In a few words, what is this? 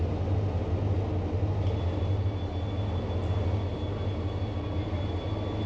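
fortune-telling machine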